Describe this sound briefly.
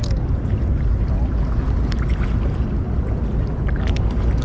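Steady wind noise on the microphone and water sloshing around a wading angler, with a few faint clicks.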